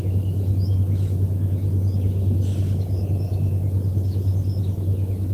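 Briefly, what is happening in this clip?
A steady low hum with a rumbling haze beneath, and scattered short high bird chirps and whistles over it throughout.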